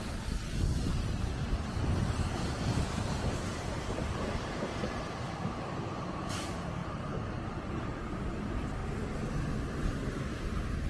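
Street traffic on wet pavement: an articulated city bus passing close by and moving off, with a steady low rumble of engine and tyres. A brief sharp hiss comes about halfway through.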